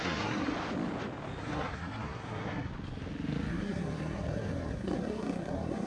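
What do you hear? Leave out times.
Small, high-revving racing engines repeatedly speeding up and backing off.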